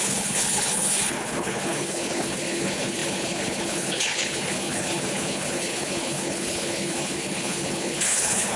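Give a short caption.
Steady industrial drone of glassworks machinery with a low hum.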